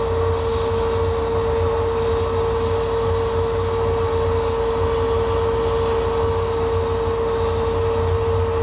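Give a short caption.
Laser cutter running as it cuts a wooden sheet: a steady machine hum with a constant mid-pitched whine and a low rumble.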